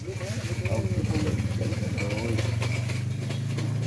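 An engine running steadily close by, a low pulsing hum that grows louder over the first second and then holds at an even pitch, with voices talking over it.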